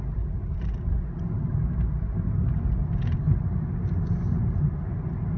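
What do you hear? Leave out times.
Cabin sound of a Mazda Demio XD under way: a steady low rumble from its 1.5-litre turbodiesel and the road.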